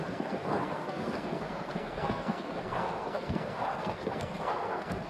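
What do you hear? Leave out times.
River water sloshing and splashing right at the surface.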